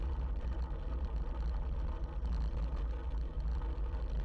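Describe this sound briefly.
Steady, loud rumble of wind buffeting a vehicle-mounted camera's microphone, mixed with road and traffic noise, while riding along a queue of cars.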